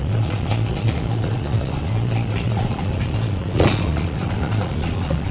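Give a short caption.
Light clicks and taps of a stainless steel milk pitcher being handled at the counter.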